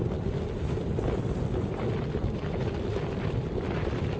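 Steady wind buffeting the microphone, over shallow sea water washing across a reef.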